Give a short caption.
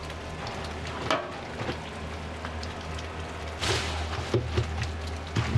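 Kitchen work sounds.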